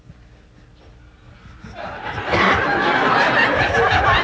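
About two seconds of near silence, then a comedy-club audience breaks into laughter that swells and holds.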